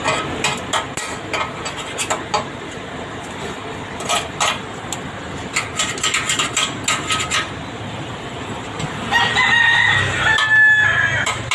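Arc welding on a steel gutter channel: irregular sharp crackles and metallic clicks in bursts. A rooster crows once about nine and a half seconds in.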